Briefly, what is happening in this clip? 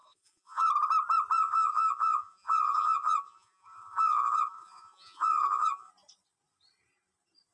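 Zebra dove (perkutut) singing.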